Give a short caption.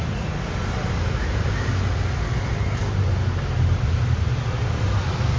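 Honda Jazz GE8's four-cylinder engine idling, a steady low exhaust rumble through its aftermarket resonator and muffler.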